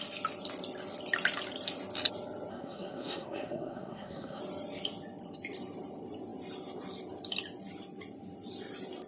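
Whey dripping and trickling into a plastic bowl in irregular small splats as a cloth full of vinegar-curdled milk curds is squeezed by hand, draining the curds. A faint steady hum runs underneath.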